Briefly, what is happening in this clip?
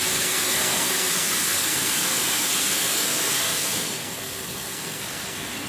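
100 A air plasma cutter's torch arc firing on a CNC plasma table.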